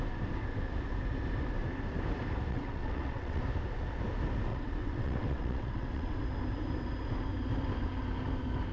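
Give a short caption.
Honda XL1000V Varadero's V-twin engine running at a steady cruise, its pitch drifting slowly up and down with road speed, under heavy wind rush on the microphone.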